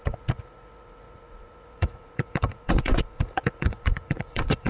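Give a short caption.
Computer keyboard typing: a few scattered keystrokes.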